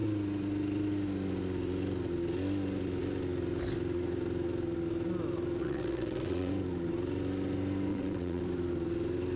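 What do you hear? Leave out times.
An ATV engine accelerating.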